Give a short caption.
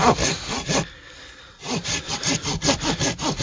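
An 18 cm carbon-steel SGS folding pruning saw cutting through a branch about 5 cm thick with quick back-and-forth strokes.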